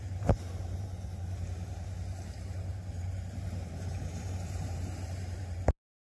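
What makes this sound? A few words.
engine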